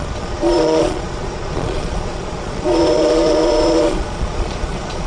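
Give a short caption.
SEPTA Silverliner electric multiple-unit's air horn, heard from the lead cab, sounding long, long, short, long: the standard grade-crossing signal. The train's steady running noise on the rails carries on underneath.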